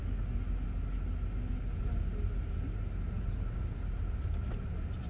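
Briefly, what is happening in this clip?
Airport apron bus driving, heard from inside the passenger cabin: a steady low rumble with a faint steady whine above it.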